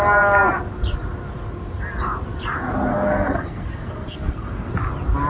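Cattle lowing faintly, three drawn-out calls of about a second or more each, with short bird chirps in between.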